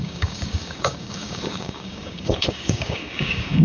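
A few light, sharp clicks of small toy cars being handled on a wooden tabletop: one about a second in, then a quick run of three about two and a half seconds in, with little else between.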